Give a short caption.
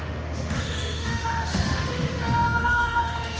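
Basketball bouncing on a hardwood gym floor as players dribble during a game, with players' calls echoing in the hall.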